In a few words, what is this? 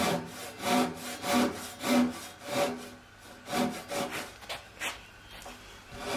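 hand saw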